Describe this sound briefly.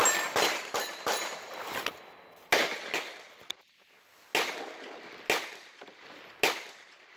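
Gunfire at a shooting range.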